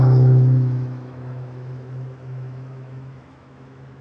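A track car's engine running at a steady pitch as it drives through a corner. The note is loud at first, then fades away over a couple of seconds as the car drives off.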